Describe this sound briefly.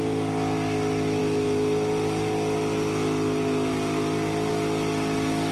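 Big-block Chevy V8 of a mud truck revving up and held at high revs under load as its tyres spin through a mud pit.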